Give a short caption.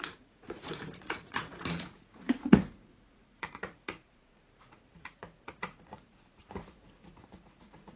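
Screwdriver working Phillips screws out of an electric kettle's plastic base, with scattered clicks, taps and scrapes of the plastic housing being handled.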